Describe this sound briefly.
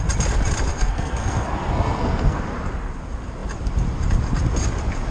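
Wind buffeting the microphone of a handlebar-mounted camera on a moving bicycle, a strong fluctuating rumble with road noise under it. Scattered clicks and rattles come through the whole time.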